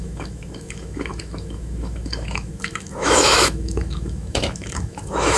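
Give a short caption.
Close-miked eating sounds of chewing, biting and crunching through a cheese-topped chicken alfredo pasta, with small clicks throughout.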